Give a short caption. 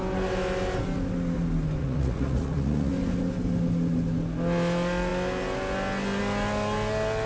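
Spec Miata race car's four-cylinder engine heard from inside the cockpit, pulling hard at high revs. Its note climbs steadily under throttle and drops sharply several times as the driver shifts and lifts for corners.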